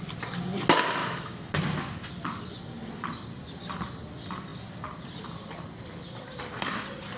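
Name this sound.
impact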